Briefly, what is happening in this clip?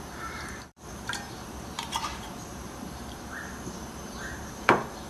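A metal spoon tapping and scraping against a karahi as chopped garlic is knocked off into water in the pan.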